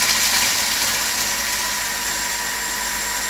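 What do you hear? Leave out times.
Electric hand blender with a chopper attachment grinding walnuts into a meal.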